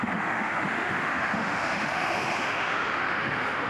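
An airplane passing close by: a rushing engine noise that swells to a peak midway and begins to ease off near the end.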